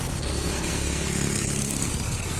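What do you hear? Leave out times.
Motorcycle engine running steadily at low riding speed.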